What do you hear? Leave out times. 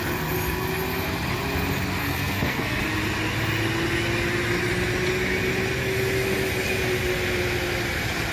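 Loaded lorry's diesel engine running at low speed through a tight hairpin bend, a steady low drone whose pitch drifts slowly up and down as it passes close by.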